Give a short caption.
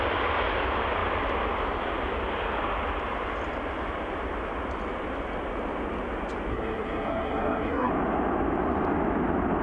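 Airbus A380's four jet engines at takeoff thrust as it lifts off and climbs away: a continuous deep rumble and roar, its hiss slowly dulling as the aircraft pulls away.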